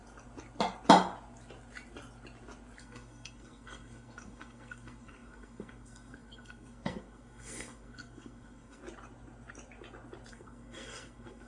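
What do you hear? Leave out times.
Two people eating braised pork back ribs and radish greens with chopsticks: quiet chewing and slurping with small clicks of chopsticks and dishes, over a steady low hum.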